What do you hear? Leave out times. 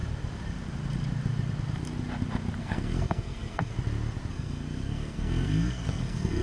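Trials motorcycle engine running at low revs and blipped up and down as the bike is worked over rocks.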